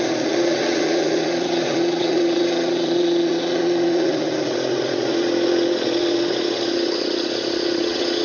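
Farm tractor's diesel engine running hard under load as it drags a weight-transfer pulling sled. The engine note sags about halfway through as the load builds, then climbs back near the end.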